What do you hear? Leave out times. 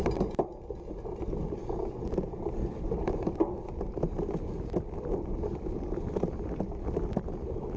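Cyclocross bike ridden hard over bumpy grass.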